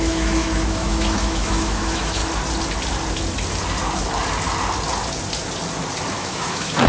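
Shower spray falling steadily, an even hiss like rain. Just before the end a sudden loud sound cuts in.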